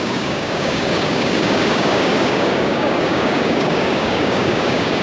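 Sea surf breaking and washing up a sandy beach: a steady rush of foaming water.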